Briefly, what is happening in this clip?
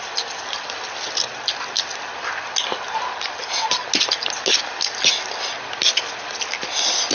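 Close-up eating sounds: fingers squishing and mixing rice with curry on a plate.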